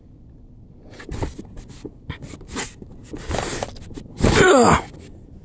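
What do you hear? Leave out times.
Cardboard box handled and turned close to the microphone, with soft rubs and scrapes.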